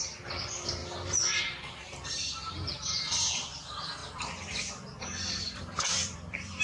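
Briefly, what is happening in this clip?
High-pitched chirps and squeaks of small animals, repeated throughout.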